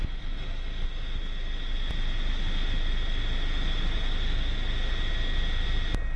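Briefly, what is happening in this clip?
Helicopter in flight heard from inside the cockpit: a steady high engine whine over the rumble of the rotor and air noise.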